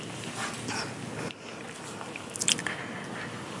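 Soft rustling and handling noise picked up by a handheld microphone while it is being moved, with a few faint clicks about two-thirds of the way through.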